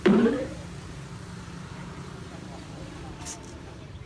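Outdoor street ambience with a steady low rumble of traffic. About a quarter second in comes a loud, brief sound that rises in pitch over half a second, and near the end a short high hiss.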